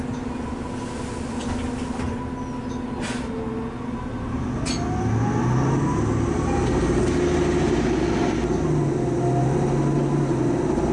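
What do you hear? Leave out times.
Nova Bus LFS driveline, a Cummins Westport ISL-G natural-gas engine with an Allison B400R automatic transmission, running under way as heard from inside the passenger cabin. The engine note rises and steps in pitch as the bus accelerates, with short clicks and rattles from the cabin.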